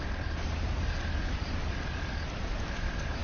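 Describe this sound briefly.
Margay mewing.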